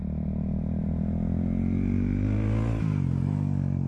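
A 2016 KTM 690 Enduro R's single-cylinder engine, heard up close, pulling away with its pitch climbing steadily for about two and a half seconds, then dropping sharply and settling to a steady run.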